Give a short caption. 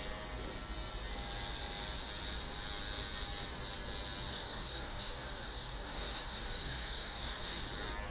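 Electric hair trimmer running with a steady high-pitched buzz as it marks a line into short hair, its pitch wavering briefly a couple of times.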